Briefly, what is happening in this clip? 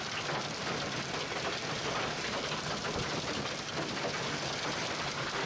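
Heavy, wind-driven rain from a severe thunderstorm: a steady loud hiss with a dense patter of drops striking surfaces.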